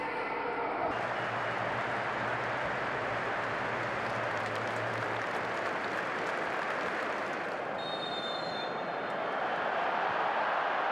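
Large stadium football crowd making a steady roar of many voices, swelling a little near the end.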